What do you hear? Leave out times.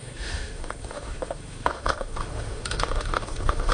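A bicycle being ridden.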